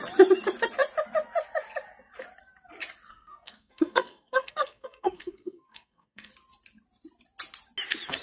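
Women laughing in two bouts of short, repeated pulses, with scattered crisp clicks of chewing watery rose apple (tambis) fruit between them.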